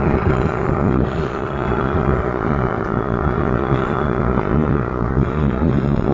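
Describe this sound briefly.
Boat engine running steadily at an even pitch, over a dense low noise.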